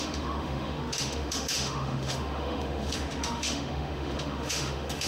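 Hard plastic toy dinosaur figures clicking and knocking against each other as they are handled, in irregular sharp clicks over a low steady hum.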